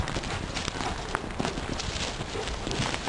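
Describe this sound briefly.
Dogs running and scuffling through dry leaf litter and twigs on frozen ground: a dense, continuous rustle and crackle of paws with many small sharp snaps.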